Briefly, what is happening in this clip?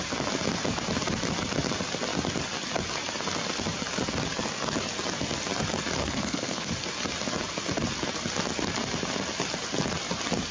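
Steady heavy rain falling on forest foliage: a dense, even hiss of countless drops with no letup.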